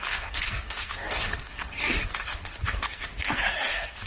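Running footfalls on a forest path, an even rhythm of about three steps a second, over a low rumble on the microphone.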